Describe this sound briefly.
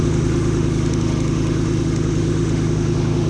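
Motorboat engine running steadily.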